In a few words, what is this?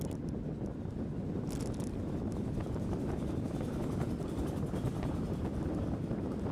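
wind noise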